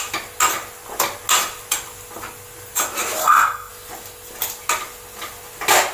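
Metal spoon knocking and scraping against a small aluminium saucepan while stirring a thick flour mixture for mudde: about ten irregular clicks and knocks, the loudest about three and a half seconds in with a short ring.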